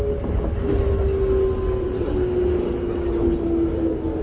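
Toei 5300 series train running, heard from aboard: the Mitsubishi GTO-VVVF inverter and traction motors whine in a tone that falls steadily in pitch, over a steady low rumble of wheels on rails.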